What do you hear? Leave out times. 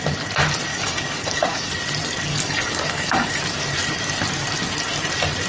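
A wooden spatula stirring a simmering chicken and tomato stew in a deep frying pan.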